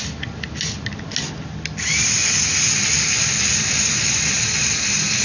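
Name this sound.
toy motor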